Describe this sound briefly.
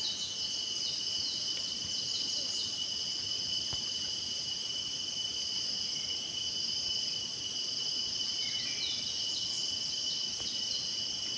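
Steady chorus of insects trilling at several high pitches without a break, with faint short chirps now and then.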